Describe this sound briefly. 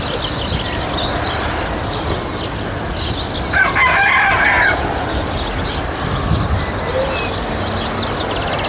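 Outdoor birdsong: many small birds chirping in the trees.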